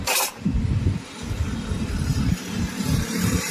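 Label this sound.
tyre inflator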